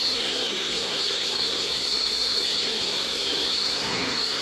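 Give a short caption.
Small camera quadcopter's motors and propellers whining, heard from the drone's own onboard camera, with the pitch wavering and dipping as the throttle shifts.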